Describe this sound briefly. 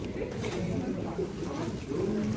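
Muffled murmur of low voices in a quiet cinema auditorium.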